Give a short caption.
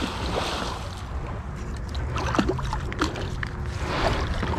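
A heavy neodymium fishing magnet being hauled back through shallow pond water by its rope and dragged up onto a muddy, leaf-covered bank, with sloshing and scraping.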